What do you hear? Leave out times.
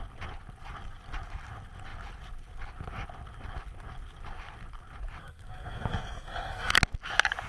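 Wind buffeting a helmet camera's microphone and snow rushing under the rider while descending through deep powder, with frequent small knocks from the camera and gear.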